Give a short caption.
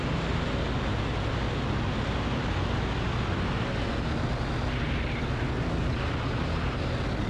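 Light single-engine airplane's engine and propeller running steadily in flight, heard with heavy wind rush past the open cabin.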